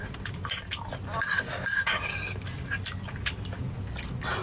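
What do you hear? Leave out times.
A metal spoon clinking and scraping against a bowl while scooping up rice: a run of short, sharp taps and clicks.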